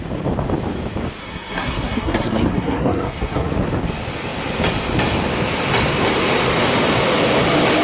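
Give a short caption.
JR Hokkaido 789 series electric express train pulling out and running past on the nearby track.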